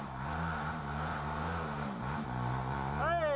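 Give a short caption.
Enduro dirt bike engines revving up and down hard as the bikes climb a steep, loose forest slope, the pitch rising and falling with each burst of throttle.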